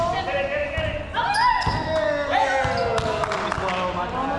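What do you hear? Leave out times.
Indoor volleyball rally: sharp hits of hands on the ball and ball impacts several times, mixed with players' wordless shouts and calls, echoing in a large gym hall.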